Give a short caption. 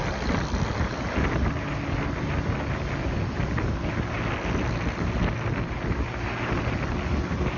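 Qingqi motorcycle rickshaw's small single-cylinder engine running steadily, with heavy wind noise on the microphone.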